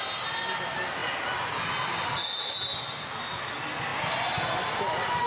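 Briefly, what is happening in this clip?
Busy indoor volleyball hall: many overlapping voices of players and spectators echoing in a large room, with the ball being struck and bouncing on the court and shoes squeaking.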